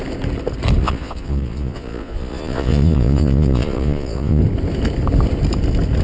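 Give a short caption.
Mountain bike riding fast down a dirt trail: wind buffeting the camera microphone and tyres rolling over dirt, with frequent clicks and rattles from the bike over bumps.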